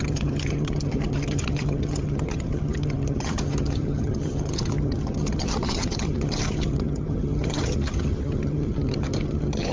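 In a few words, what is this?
plastic bag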